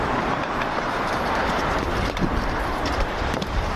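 Steady city street and traffic noise with three sharp clacks of a stunt scooter's deck and wheels on pavement.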